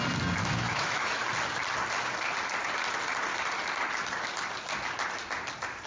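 Audience applauding, many people clapping together; the clapping thins out and fades away near the end.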